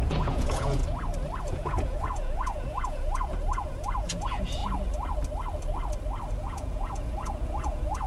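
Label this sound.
police siren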